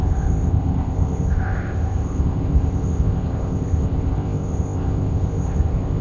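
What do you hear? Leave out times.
Steady low rumble of distant city traffic around an urban park, with a faint steady hum.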